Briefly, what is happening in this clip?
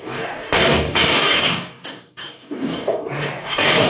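50 kg barbell with rubber bumper plates dropped onto a rubber mat after each power clean.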